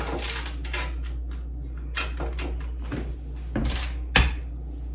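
Kitchen handling sounds as seasoned salmon fillets are laid from a plastic cutting board into a paper-lined air fryer basket: a knock, a run of light clicks and scrapes, then two louder knocks about four seconds in.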